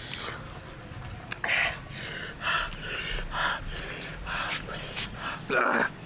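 A person gasping and breathing hard through the mouth in a run of short breaths, with a louder gasp near the end.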